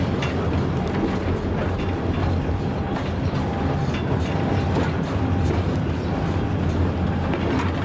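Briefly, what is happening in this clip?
A shunting radio sends its repeating beep signal.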